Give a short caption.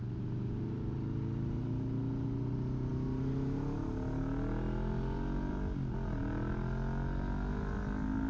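Honda CBR250RR's parallel-twin engine breathing through a Leovince LV One exhaust with the dB killer fitted, heard from the rider's seat while riding. The exhaust note rises and falls with the throttle.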